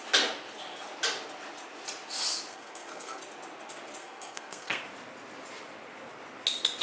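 Steel grooming scissors snipping a Pomeranian's face fur: a scattered run of short, sharp clicks, with a quicker cluster of snips near the end.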